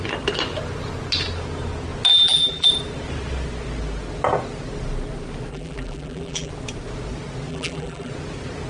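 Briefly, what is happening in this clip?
Kitchenware clinking and tapping.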